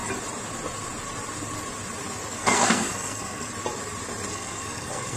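A metal ladle scrapes and knocks against a pressure-cooker pot and a glass dish while thick cooked black chickpeas are scooped out, with the loudest scrape about two and a half seconds in, over a steady hiss. The sound cuts off abruptly near the end.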